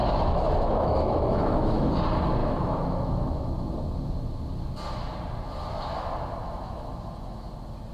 Mont-Saint-Guibert, Belgique - Stairs
Wind in a metallic stairs structure, recorded with a contact microphone.
Mont-Saint-Guibert, Belgium, 10 July 2016, ~17:00